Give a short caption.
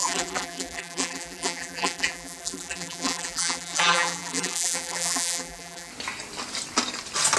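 Eating breaded chicken schnitzel.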